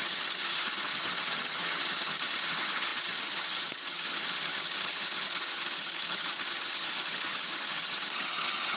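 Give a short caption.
MIG welder arc crackling and buzzing as a bead is run on steel, laying down the weld with little spatter.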